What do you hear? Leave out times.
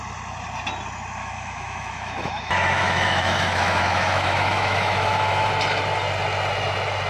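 Diesel tractor engine running under load while pulling a disc harrow through the soil, growing steadily louder as it draws near.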